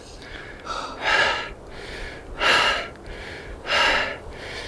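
A hiker breathing hard, a heavy breath about every second and a quarter, out of breath from a steep uphill climb.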